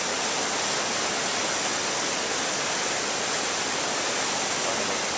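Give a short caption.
Loud, steady rushing of whitewater river rapids.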